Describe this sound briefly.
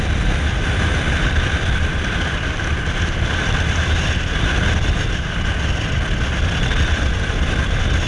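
Cruiser motorcycle riding along at a steady speed: the engine runs under a dense, steady rumble of wind rushing past the rider.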